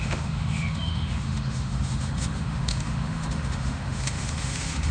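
Twisted rope being handled and pulled around bamboo poles while tying a clove hitch: scattered short scratching sounds over a steady low rumble, with a brief bird chirp near the start.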